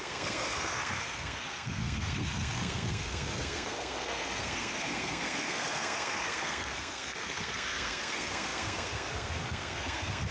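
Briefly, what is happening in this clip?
Small sea waves breaking over rocks and washing up a pebble beach.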